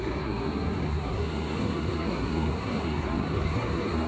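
Steady outdoor background noise, an even low rumble with no distinct events.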